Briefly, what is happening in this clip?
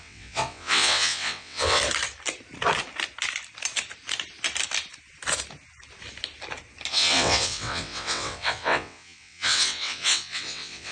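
Plastic packaging crinkling and rustling in irregular bursts as accessories are handled, with a few light knocks.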